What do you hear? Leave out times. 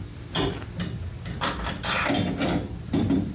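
Hand ratchet clicking while a rear shock absorber mounting bolt is worked on.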